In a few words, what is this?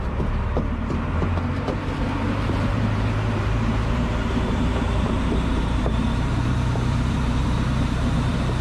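boat engine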